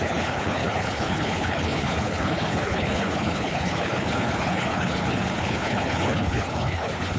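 Floodwater rushing and churning through a flooded street: a steady, unbroken rushing noise.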